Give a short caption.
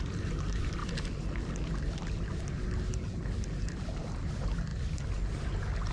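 Steady low rumble of wind on the microphone and sea water lapping at the rocks.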